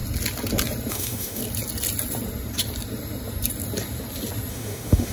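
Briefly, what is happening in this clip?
Cooking sounds at a stainless steel pot of water.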